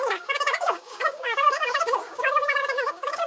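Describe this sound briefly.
A man's speech played fast-forward, turned into high-pitched, garbled chipmunk-like chatter with no words to be made out.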